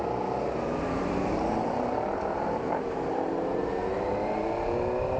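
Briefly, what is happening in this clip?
Sport motorcycle engine pulling away and accelerating.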